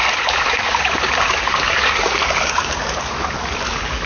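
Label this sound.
stream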